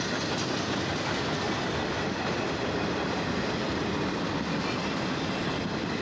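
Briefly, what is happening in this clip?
Freight cars of a long mixed freight train (covered hoppers, boxcars, gondolas) rolling past at speed: a loud, steady noise of steel wheels on the rails, laced with quick wheel clicks.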